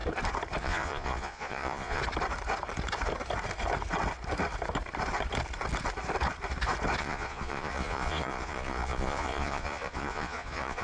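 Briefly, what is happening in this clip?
Continuous rustling, scraping and low buffeting from a camera worn on a Siberian husky's back: the dog's fur and movement rub against the microphone, with wind rumbling on it, as the dog walks.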